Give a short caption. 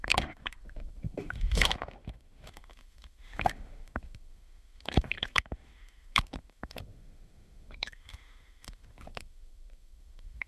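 Seawater sloshing and gurgling around a camera as it dips in and out at the surface, with irregular splashes and knocks.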